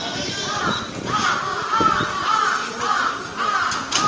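A crow cawing in a quick run of calls, about two a second, growing louder about a second in.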